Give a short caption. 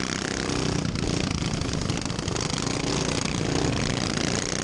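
Small engines of motorized barstool racers running at racing speed, their pitch rising and falling as the riders work the throttle.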